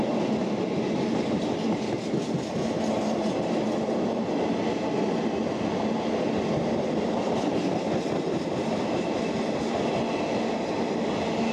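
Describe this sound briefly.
Class 66 diesel locomotive's two-stroke EMD engine passing close by.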